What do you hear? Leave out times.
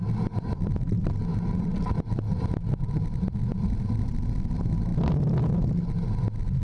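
Mountain bike rolling over a rough trail, heard through a camera mounted on the fork: a steady low rumble with frequent knocks and rattles as the wheel jolts over roots and stones.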